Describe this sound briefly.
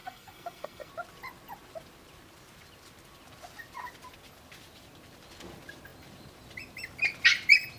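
Finnish Lapphund puppies squeaking and yelping in short, high-pitched bunches.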